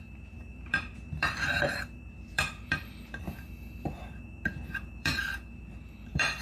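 Metal spoon stirring seasoned flour in a ceramic baking dish, with irregular clinks and knocks as the spoon strikes the dish between softer scrapes through the flour.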